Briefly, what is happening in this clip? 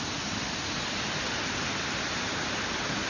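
Waterfall pouring over rocks into a pool.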